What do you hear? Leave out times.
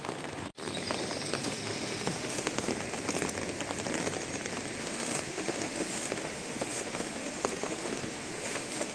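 Steady rain pattering, a dense hiss full of small drop clicks.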